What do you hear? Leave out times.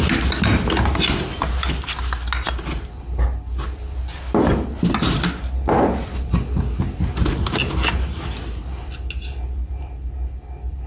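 Metal scooter transmission parts (clutch bell, clutch and torque-driver assemblies) clanking and scraping against each other and the cardboard box as gloved hands rummage through them and lift them out. The handling is irregular, with a few louder knocks.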